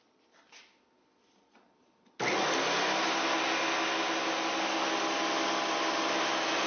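Thickness planer running: a loud, steady motor whine that cuts in abruptly about two and a half seconds in, as the board is fed through to take off about a 32nd of an inch per pass.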